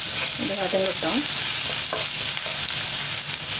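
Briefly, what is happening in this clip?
Chopped onion, ginger, garlic and green chilli sizzling in hot oil in a nonstick pan, stirred with a wooden spatula, with a few sharp clicks.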